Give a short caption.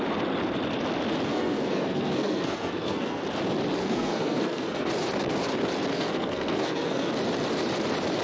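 Steady wind buffeting the microphone, with the wash of choppy water beneath it.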